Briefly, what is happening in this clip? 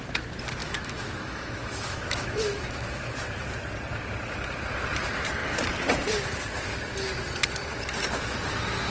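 Road traffic and wind rumbling on the microphone while riding a bicycle beside a busy road, with a few sharp clicks.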